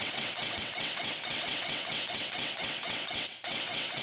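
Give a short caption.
Stock ASG CZ Scorpion EVO3 airsoft electric gun firing into a chronograph.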